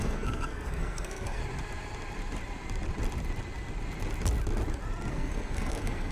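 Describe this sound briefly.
Traxxas X-Maxx electric RC monster truck heard from its own chassis while driving: the brushless motor's whine rises and falls with the throttle over a rough rumble of tyres and chassis on the ground.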